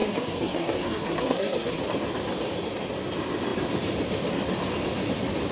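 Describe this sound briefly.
Freight cars of a Norfolk Southern train passing close by at speed: a loud, steady rumble and rattle of steel wheels on the rails.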